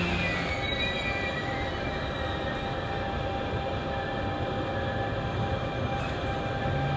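Locomotive-hauled passenger train, an E464 electric locomotive with MDVC coaches, heard from on board as it pulls slowly out of a station: a steady rumble of wheels on rail with several thin, steady high tones over it.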